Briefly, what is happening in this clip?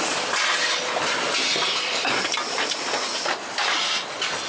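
Automatic carton packing line for welding-wire spools running: a steady mechanical clatter with a hiss of compressed air from the pneumatic grippers, and frequent short clicks and knocks.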